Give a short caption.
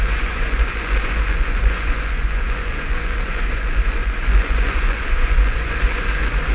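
Motorcycle riding heard from a helmet-top camera: a heavy, fluctuating wind rumble on the microphone over the steady drone of the bike's engine and tyres on the road.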